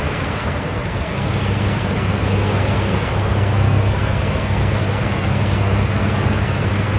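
Motorboat engine droning steadily with a low hum, growing louder about a second in, over a hiss of wind and water.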